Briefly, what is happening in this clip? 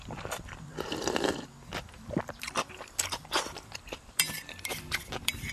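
Close-up eating sounds: noodles being slurped and chewed, with many small clicks of utensils against the bowl.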